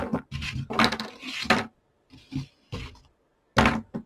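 A round paint mixing palette being slid across a drawing board, scraping and rubbing for about two seconds, followed by a sharp knock near the end as something is set down.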